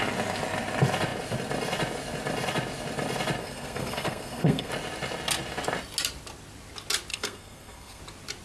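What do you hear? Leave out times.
The last of a 1920s shellac 78 rpm record fades into the record player's surface hiss and crackle.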